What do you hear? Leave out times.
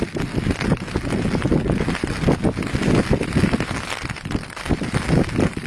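Strong wind buffeting the microphone in irregular gusts, rising and falling throughout.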